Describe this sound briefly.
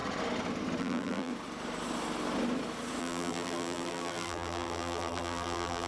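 Portable band sawmill's engine running steadily.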